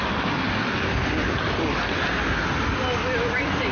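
Steady street ambience of road traffic, with faint voices of passers-by late on.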